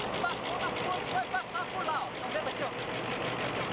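A man talking over the steady noise of a diesel freight train running past below.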